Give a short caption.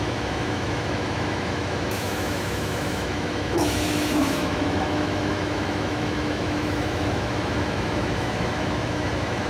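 Steady factory machinery noise from a pneumatic PE pipe-processing machine, broken by short bursts of compressed-air hiss from its air cylinder.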